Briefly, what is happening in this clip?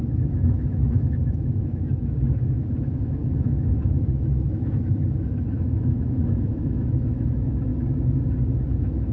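Moving road vehicle's engine and tyre noise heard from inside, a steady low rumble while driving along at speed.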